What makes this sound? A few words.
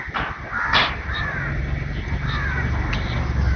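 crow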